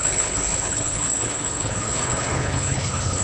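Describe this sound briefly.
Heavy truck engine labouring up a steep climb, mixed with the road noise of cars passing.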